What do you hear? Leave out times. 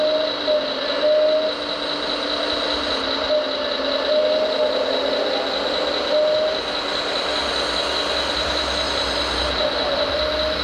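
Hydraulic pump of a radio-controlled Komatsu excavator whining steadily with a high tone, its pitch wavering as the boom and bucket are worked, with a few short louder bumps.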